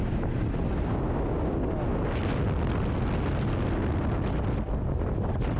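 Loud, steady wind rush buffeting the microphone of a camera on a moving motorcycle, mixed with the motorcycle's running.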